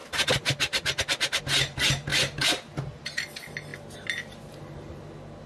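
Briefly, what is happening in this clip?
A block rubbing the bare metal cover of a GEC telephone bell set.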